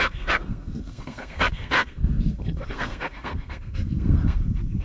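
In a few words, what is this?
dog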